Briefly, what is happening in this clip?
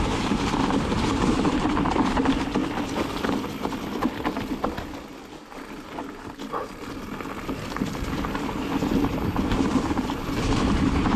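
Mountain bike rolling down a dry forest singletrack: knobby tyres running over dirt and dead leaves, with a constant rough rumble and many small knocks and rattles from the bike.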